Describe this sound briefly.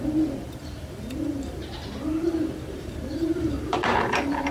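A dove cooing over and over, each coo a short low note that rises and falls.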